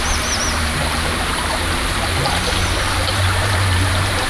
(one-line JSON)
{"title": "Zhonggua Rd., Puli Township - In a small stream", "date": "2016-04-20 14:42:00", "description": "In a small stream", "latitude": "23.96", "longitude": "120.89", "altitude": "454", "timezone": "Asia/Taipei"}